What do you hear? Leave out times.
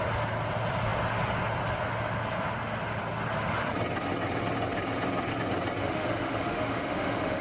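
John Deere tractor engines running steadily in the field.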